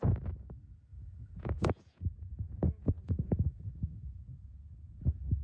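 Handling noise on a phone's microphone: a low rumble with irregular thumps as the phone is moved about. It cuts out briefly at the start.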